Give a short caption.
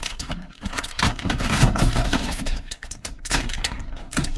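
Quick, irregular clicks and crinkles of small plastic action-figure accessories and their taped packaging being handled.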